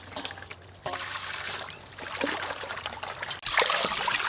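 Water pouring from a plastic jug onto raw chicken wings in a steel bowl, splashing as hands wash the wings. It starts about a second in and gets louder near the end.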